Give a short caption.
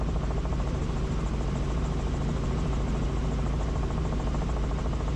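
Helicopter in flight, its rotor and engine noise running steady and unchanging, heaviest in the deep low end.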